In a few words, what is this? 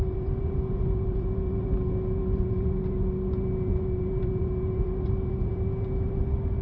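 airplane cabin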